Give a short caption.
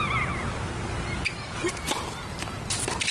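Tennis rally on a hard court: racquet strings striking the ball and the ball bouncing, heard as a series of sharp pops.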